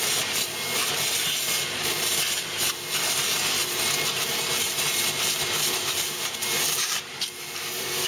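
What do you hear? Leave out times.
Upholstery extraction cleaner's vacuum motor running with a steady whine, air and water rushing through the hand nozzle as it is drawn across the wet seat fabric. The rushing dips briefly several times.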